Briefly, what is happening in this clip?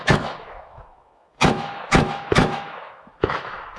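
Glock pistol shots fired in quick pairs and threes at close range during a practical-shooting stage, some two dozen in all, with short pauses between strings.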